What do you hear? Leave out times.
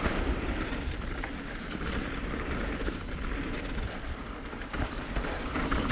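Mountain bike riding fast down a dirt trail: tyres rumbling over dirt and gravel with constant rattle and clatter from the bike.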